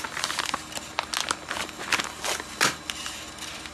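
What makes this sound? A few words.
wipes pack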